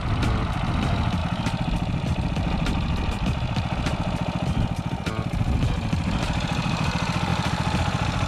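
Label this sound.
motorcycle engine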